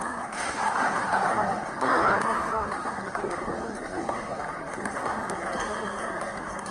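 Table tennis rally: a ping-pong ball clicking off bats and table in an irregular series of short hits, with voices in the background.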